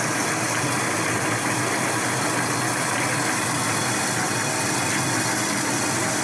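A 10-horsepower metal lathe runs steadily under a heavy cut, turning down the steel flange of a Volvo portal axle's stub axle as long stringy chips come off the tool.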